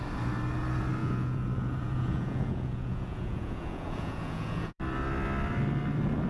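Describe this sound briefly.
Yamaha R7's 689 cc parallel-twin engine running hard on track, its pitch repeatedly rising and falling as the revs climb and drop.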